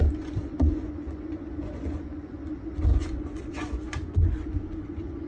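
Dog paws landing on wooden stair treads as a puppy climbs down with another dog beside it: four dull thumps, the last the loudest, with light claw clicks on the wood between the later ones. A steady low hum runs underneath.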